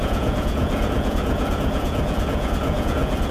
Severodvinsk, Russia - locomotive
Engine sound of the locomotive.
recorded on zoom h4n + roland cs-10em (binaural recording)
Звук работающего двигателя локомотива.